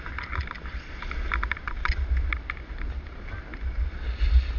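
Snowboard sliding over snow with a steady hiss, broken by several short sharp edge scrapes, over a low rumble of wind on the microphone.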